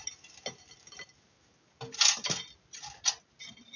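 Air-fried french fries tipped from a bowl onto a ceramic plate and pushed around by hand: light clatter with a few clinks and knocks of bowl against plate. The loudest knocks come about two seconds in and again a second later.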